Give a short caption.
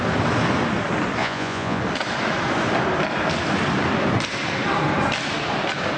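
Ice hockey game play: a steady arena hiss broken by about half a dozen sharp clacks and knocks of sticks, puck and boards.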